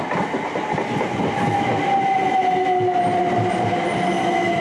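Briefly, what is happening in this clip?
Two coupled Class 379 Electrostar electric multiple units pulling into a station and braking to a stop.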